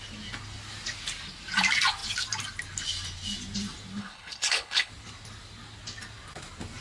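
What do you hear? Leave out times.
Water dripping and splashing into a pot of water as bamboo shoots are rinsed and handled, with scattered small clicks.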